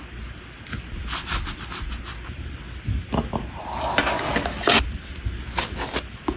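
Small clicks and crackles from fine tweezers and water droplets worked into a pressed eyeshadow palette. The clicks are scattered at first, then come closer together, with one sharp, loud click a little after four and a half seconds in.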